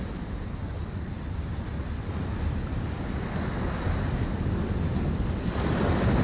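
Ocean surf washing with wind buffeting the microphone, a low rumbling noise; the surf swells louder near the end.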